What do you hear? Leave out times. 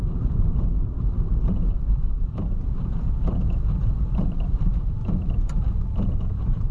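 Volkswagen Polo sedan driving on a rain-soaked road, heard from inside the cabin: a steady low rumble of engine and tyres.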